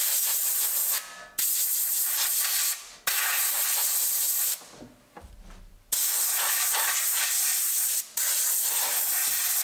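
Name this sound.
air blow gun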